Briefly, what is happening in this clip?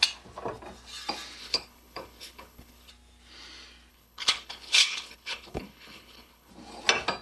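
Fast-forwarded bench work on an aluminium strip held in a bench vise.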